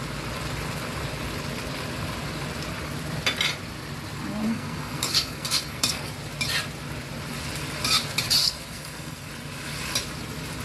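Alugbati (Malabar spinach) and sardines sizzling steadily in a wok, with a spatula scraping and clinking against the pan in repeated short strokes from about three seconds in as the greens are stirred.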